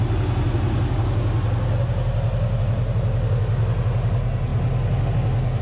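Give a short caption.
Carbureted V8 of a 1978 farm truck running at a steady idle.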